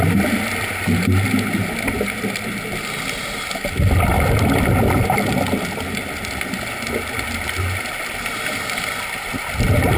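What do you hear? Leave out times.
Scuba diver's exhaled bubbles from the regulator, heard underwater.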